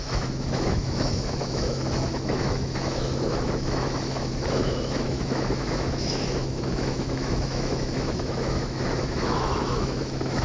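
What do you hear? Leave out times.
Water skis running fast over choppy water, slapping the chop in a rapid, uneven run of knocks, with loud spray and wind rushing on the camera microphone.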